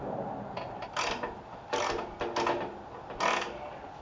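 Socket ratchet clicking in about four short runs of strokes, tightening a new spark plug down into the generator's engine.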